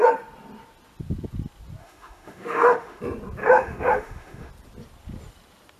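A dog barking while two dogs play-fight: one bark at the start, then three more in quick succession a couple of seconds later.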